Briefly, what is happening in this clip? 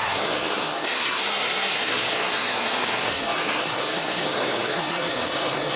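Steady loud roar of foundry molding-line machinery.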